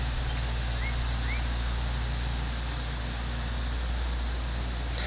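A steady low hum with an even background haze, and two faint short rising chirps about a second in.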